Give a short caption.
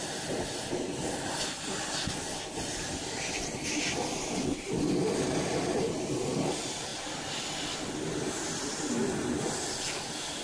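Central vacuum hose and brush attachment sucking air with a steady hiss.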